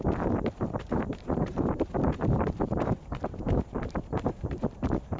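Running footsteps of Nike Vaporfly Next% 2 racing shoes striking asphalt, about three strides a second, with wind buffeting the microphone.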